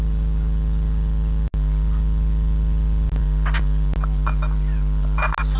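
Steady electrical mains hum, a low drone with its overtones. It breaks off for an instant a little over a second in. A few short clicks and taps sit over it in the second half, the sharpest about five seconds in.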